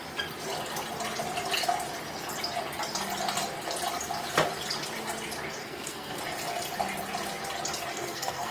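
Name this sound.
water tap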